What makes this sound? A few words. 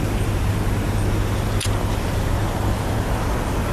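fishing reel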